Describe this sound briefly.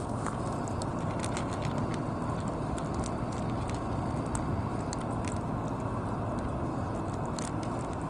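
Two cats crunching dry kibble from plastic bowls: scattered small crunching clicks, over a steady low background rumble.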